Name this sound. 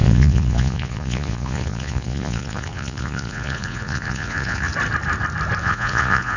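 rain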